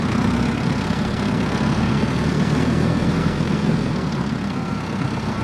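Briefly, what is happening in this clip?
An engine running steadily at a constant speed, with a faint high whine that comes and goes.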